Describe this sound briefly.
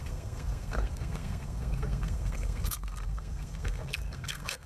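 Close-miked eating: crunching and chewing of grilled meat and raw vegetables.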